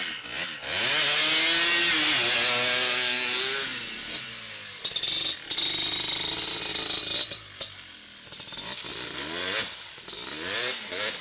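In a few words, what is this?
ATV engine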